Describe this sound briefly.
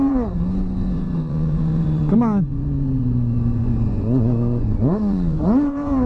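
Honda CBR sport bike engine running in gear at steady revs, broken by several sharp throttle blips whose pitch shoots up and falls back.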